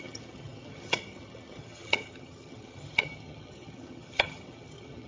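Knife slicing a firm ripe plantain on a wooden cutting board: a sharp knock each time the blade goes through and meets the board, six strokes about a second apart.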